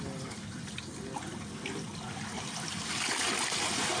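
Water trickling and dripping off a wet fishing net as it is hauled in by hand, with a louder splash about three seconds in.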